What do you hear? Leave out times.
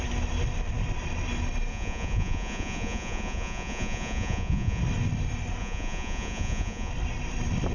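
A passing BNSF coal train.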